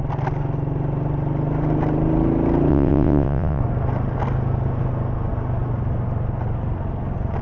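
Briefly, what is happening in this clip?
A 1999 Honda CG Titan's single-cylinder 125 cc engine running on the move.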